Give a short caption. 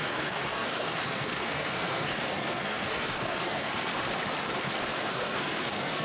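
Shallow rocky forest creek flowing, a steady rush of water.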